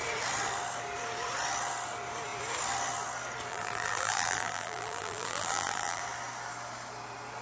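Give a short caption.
Redroad V17 cordless stick vacuum running, its dual-roller motorized brush head pushed back and forth over a rug: a steady motor whine with a thin high tone over a rushing hiss. The sound swells and eases with each stroke.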